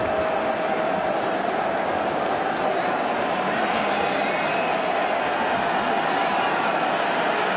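Steady stadium crowd noise: the even murmur of a large crowd of spectators.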